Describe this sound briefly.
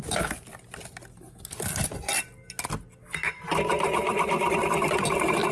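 Kitchen containers knocked and set down on a counter.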